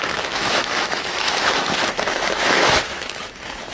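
Tissue paper being unfolded by hand, rustling and crinkling, easing off about three seconds in.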